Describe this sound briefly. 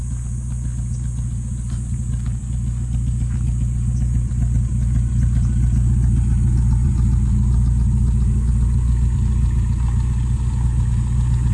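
Vehicle engine running at low speed.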